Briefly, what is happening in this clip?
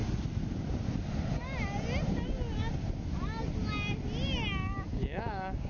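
Ocean surf breaking and washing up the beach, a steady loud rush with wind buffeting the microphone.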